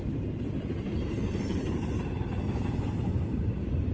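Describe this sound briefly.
Double-stack intermodal container train rolling past close by: a steady rumble of steel wheels on the rails, with irregular clacks as the wheels cross rail joints.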